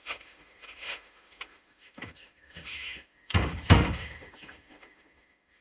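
Two heavy thumps about three and a half seconds in, a hand striking the new door trim panel of a Maruti 800 to press its clips into the door, with small clicks and rustles of the panel before them.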